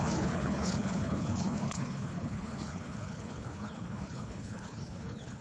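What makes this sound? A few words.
vehicle engine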